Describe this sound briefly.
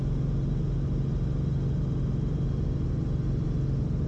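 Helicopter in flight: a steady, loud drone of engine and rotor with a strong low hum and a fast, even flutter from the blades.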